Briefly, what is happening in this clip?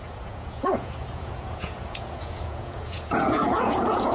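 Small dogs barking.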